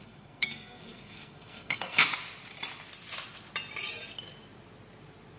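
Metal serving spoon scraping and clinking against a stainless steel mixing bowl as crisp fried banana chips are tossed with fried shallots, curry leaves and dried chillies. The clinks come irregularly, loudest in a cluster about one and a half seconds in.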